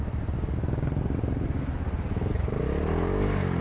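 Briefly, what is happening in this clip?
Motorcycle engine idling steadily close by, with traffic passing.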